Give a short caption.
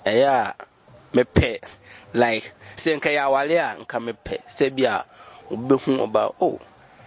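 A chorus of crickets calling in a steady, unbroken high-pitched band, under a man's voice talking.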